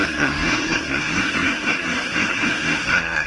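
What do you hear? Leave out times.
KTM 450 SX-F single-cylinder four-stroke motocross engine under way, revving up and dropping back again and again as the rider works the throttle and gears. Steady wind rush over the camera sits under the engine.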